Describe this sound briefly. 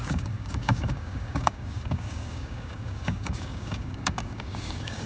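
Small clicks and taps of hands handling an LED strip's cable and the plastic under-dash trim in a car footwell, spaced irregularly over a steady low rumble.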